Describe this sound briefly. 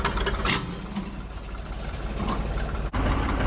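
John Deere 820 tractor engine running.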